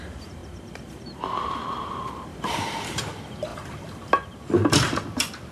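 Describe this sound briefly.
Soft household sounds in a small room.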